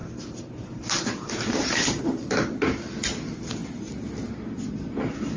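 Folded sheet of origami paper rustling as it is handled, with a run of sharp crisp crinkles and clicks from about a second in, then fainter rubbing strokes near the end.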